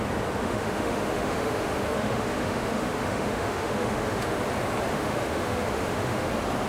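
Steady rushing noise inside the cockpit of an Embraer E195 airliner on final approach with the landing gear down: air streaming past the nose and windscreen, with the air-conditioning.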